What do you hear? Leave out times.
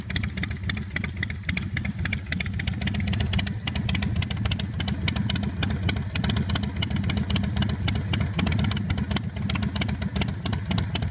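Carbureted 111 cubic inch S&S V-twin of a chopper motorcycle idling steadily through its Vance & Hines exhaust, a deep, even, pulsing run.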